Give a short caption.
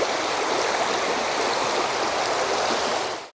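Shallow creek running over a rocky riffle.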